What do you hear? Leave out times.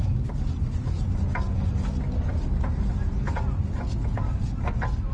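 A spin-on oil filter being twisted off by a gloved hand under a small truck: rubbing and scattered small clicks as it turns loose on its thread, over a low steady background noise.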